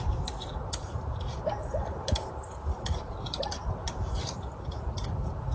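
Scattered light clicks and taps as a cleaning rod and patch are handled at the muzzle of a muzzleloader barrel, irregular and quiet, over a faint low rumble.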